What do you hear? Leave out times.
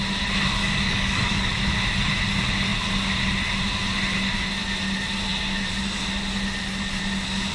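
Watercraft engine running steadily at speed over rumbling wind and rushing water.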